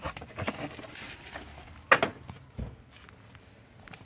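Light clicks and knocks of a car's plastic interior door trim panel being handled after it has been unclipped, with one sharper knock about two seconds in.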